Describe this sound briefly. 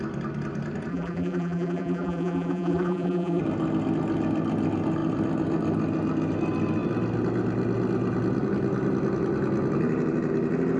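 Simulated truck engine note from an ESS DUAL engine sound simulator's two speakers, running and rising and falling in pitch a few times as the throttle changes.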